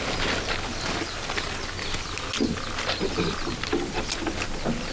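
Scattered soft rustles and snaps of harvested arame seaweed being handled as its roots are torn off by hand, with two sharper clicks about three and nearly four and a half seconds in.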